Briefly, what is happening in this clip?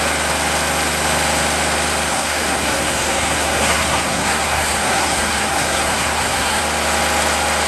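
Wood-Mizer LT50 hydraulic sawmill running, its engine steady under load while the band saw cuts through the log with a hiss.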